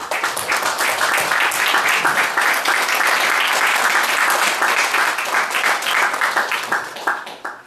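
Audience applauding, building up quickly, holding strong, then dying away near the end.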